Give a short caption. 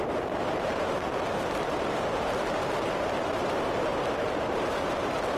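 Steady driving noise inside the cabin of a 2009 Honda Civic Si at speed on a race track: its four-cylinder engine mixed with heavy wind and road noise.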